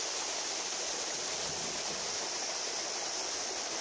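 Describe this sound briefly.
Güney Waterfall's many thin streams falling over a mossy cliff, heard from right at its foot: a steady, dense rush of falling water with a strong hiss.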